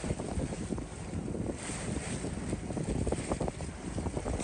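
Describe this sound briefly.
Wind buffeting the microphone over choppy open water, with water splashing around the boat.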